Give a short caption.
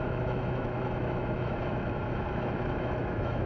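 Kawasaki Ninja 650R's parallel-twin engine running under way, heard from on board the moving bike, its pitch rising and falling with the throttle.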